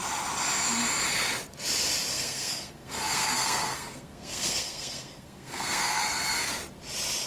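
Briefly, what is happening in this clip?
A woman taking slow, deep breaths, in and out, while holding a yoga pose.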